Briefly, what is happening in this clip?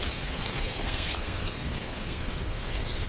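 Insects keeping up a steady high-pitched drone over a constant rustling background.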